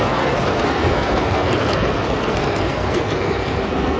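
LGB G-scale model trains running along the layout's track: a steady rolling rumble.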